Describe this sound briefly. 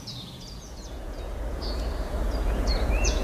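Small birds chirping and singing in many quick short calls.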